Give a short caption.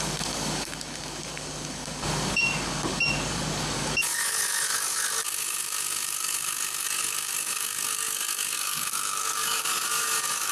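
Bench handling with knocks and clicks and liquid poured into a tank.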